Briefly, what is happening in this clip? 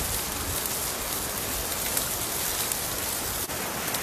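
Vegetables sizzling in an iron wok over a wood fire: a steady hiss with small crackles.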